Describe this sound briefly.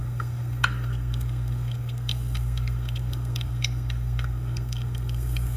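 Small metallic clicks and clinks from the measuring arms and fixture of a universal length measuring instrument being handled and set, over a steady low hum.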